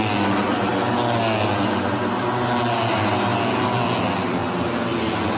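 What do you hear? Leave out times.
Racing motorcycle engines at high revs passing on the circuit, their pitch sweeping up and down through gear changes and fly-bys, with several bikes heard at once.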